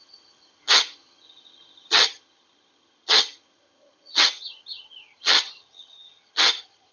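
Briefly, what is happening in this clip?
Kapalabhati (skull polishing breath): forceful exhalations pushed out through the nostrils by a sharp contraction of the belly, each a short sharp puff of air.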